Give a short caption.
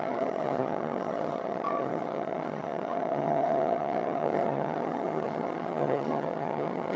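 Running noise heard from inside a JR East E233-7000 series motor car (MoHa E233-7003) on the move: steady wheel-and-rail rumble with rail-joint clicks and a faint motor whine that creeps up in pitch.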